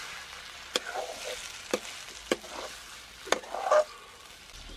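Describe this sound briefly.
Pork pieces sizzling as they fry in a metal wok.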